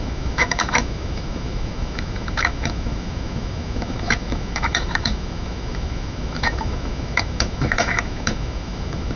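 A coin prying and tapping at the inner lid of a Sakuma Drops metal tin: small, sharp metallic clicks and scrapes that come in short clusters, the loudest click about three-quarters of the way through.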